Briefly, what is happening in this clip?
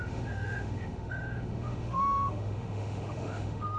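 A fishing boat's engine drones steadily under way.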